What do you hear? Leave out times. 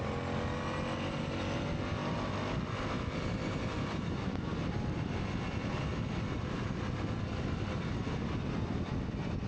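ATV engine running under way, its pitch climbing and easing off as the throttle opens and backs off.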